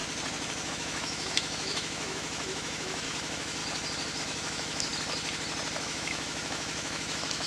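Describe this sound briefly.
Mango pulp simmering in a clay pot over a wood fire, a steady hiss with a few sharp crackles.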